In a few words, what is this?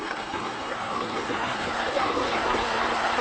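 water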